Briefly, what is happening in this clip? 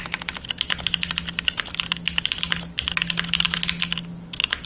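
Fast continuous typing on a Tofu60 mechanical keyboard with stock Cotton Candy switches, a polycarbonate plate and GMK keycaps, modded with o-rings, tape and a silicone dampener. It is a dense patter of key clacks, broken by a few short pauses.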